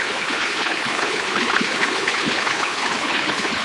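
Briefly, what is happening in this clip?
Shallow creek water trickling among stones, a steady, even rush of running water.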